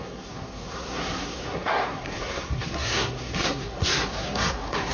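Hand-rolled green tea leaves rubbed and pressed against a wooden board on a paper-covered drying table: a dry rustling scrape with several sharper knocks. This is the itazuri board-rubbing stage, which draws the last moisture out of the leaves.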